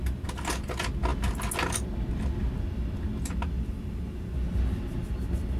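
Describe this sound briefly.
Freight train of autorack cars rolling past: a steady low rumble of wheels on rail.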